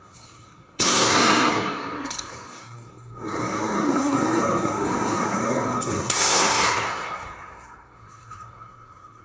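Air rifle shots on an indoor range: two sharp reports, about a second in and about six seconds in, each trailing off over a second or two. Between them, a steady rushing noise lasts a few seconds.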